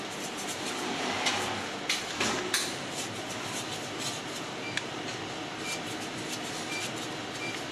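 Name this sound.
kitchen ambience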